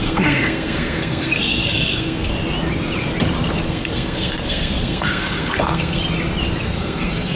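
Lakeside outdoor ambience: birds chirping now and then over a faint steady low hum and soft water-side noise.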